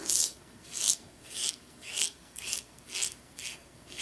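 Blackland Sabre safety razor scraping through lather and two days' stubble on the neck, in short strokes about two a second.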